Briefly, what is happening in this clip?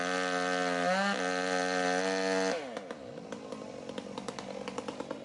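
Two-stroke chainsaw idling with a fast, even pulse.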